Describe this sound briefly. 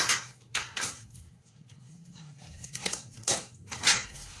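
Plastic bag wrapping crinkling and rustling as a wrapped bundle is handled and pulled open.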